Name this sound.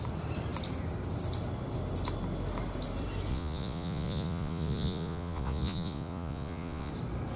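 chirping animal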